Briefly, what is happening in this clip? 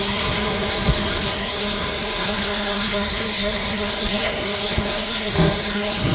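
3DR Iris+ quadcopter's motors and propellers humming steadily in a hover, one even multi-toned drone.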